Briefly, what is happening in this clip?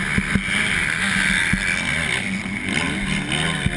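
Motocross dirt bike engine revving up and down hard as it is raced over the track, heard close from the rider's on-board camera, with frequent short sharp knocks throughout.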